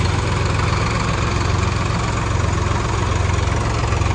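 Tractor diesel engine running steadily with an even, low rumble.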